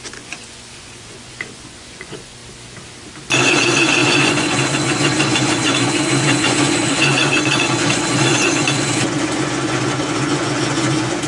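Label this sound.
metal lathe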